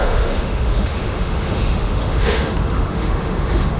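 Steady low rumble of wind buffeting the microphone, with a faint brief rustle about two and a half seconds in.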